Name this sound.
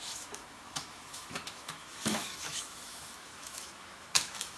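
plastic packaging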